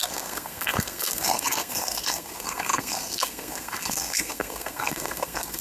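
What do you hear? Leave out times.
A person chewing crispy deep-fried small crabs: dense, irregular crunching and crackling of the fried shells.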